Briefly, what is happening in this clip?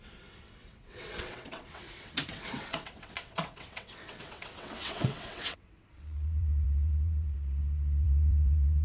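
Knocks and thuds of an old wooden chest being handled and set down in a small room.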